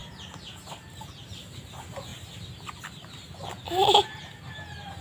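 Chickens clucking, with many short, high, falling peeps and one louder call about three and a half seconds in, over a steady low hum.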